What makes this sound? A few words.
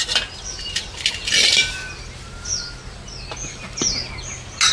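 spatula and wok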